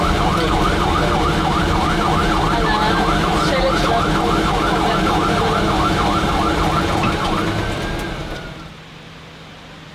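Magen David Adom ambulance siren, a fast warbling wail of about three sweeps a second, heard from inside the moving ambulance over the rumble of engine and road. It fades out near the end.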